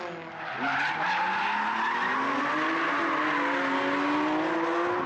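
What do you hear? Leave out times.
Drift cars' engines at high revs, the pitch repeatedly climbing and falling as the throttle is worked through the slides, over continuous tyre squeal and skidding.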